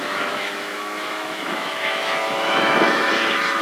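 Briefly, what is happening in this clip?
Radio-controlled model airplane's engine and propeller buzzing steadily in flight. It grows louder and softer several times as the plane passes.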